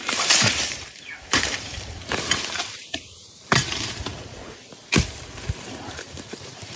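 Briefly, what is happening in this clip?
A hoe chopping into soil and leaf litter.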